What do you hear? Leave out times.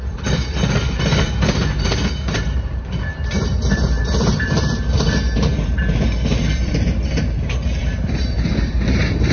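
A Canadian National freight train passing close: the two diesel locomotives and the wheels on the rails make a loud, steady rumble with clatter.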